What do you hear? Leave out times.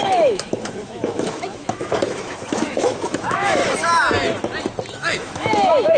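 Soft tennis players shouting short, rising-and-falling calls during a doubles rally, with sharp pops of the rubber ball off the rackets in between.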